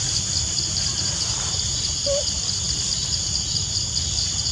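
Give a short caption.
Steady, high-pitched chorus of forest insects with a fine, rapid pulsing, over a low rumble.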